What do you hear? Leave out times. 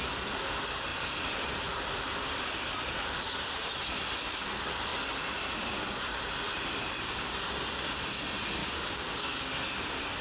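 Freight train of coal hopper cars rolling past at close range: steady, loud noise of steel wheels on the rails.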